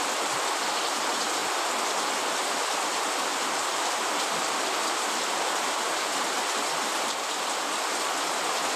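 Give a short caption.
Steady rain falling on a hard surface: an even, unbroken hiss of many drops that holds at the same loudness throughout.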